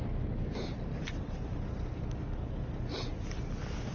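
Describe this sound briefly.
Wind buffeting the microphone over a steady low rumble, with a few sharp clicks and two short swishes.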